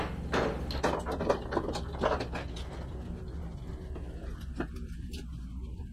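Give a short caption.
Curtain being pulled down off its rod.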